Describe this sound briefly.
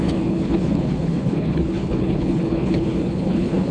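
Airbus A320 cabin noise over the wing while taxiing: the engines are at low power, giving a steady drone with a constant low hum and no rise of a takeoff run.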